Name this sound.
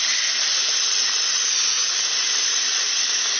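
running water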